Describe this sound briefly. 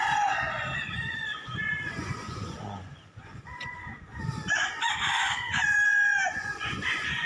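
Roosters crowing: about four long crows one after another.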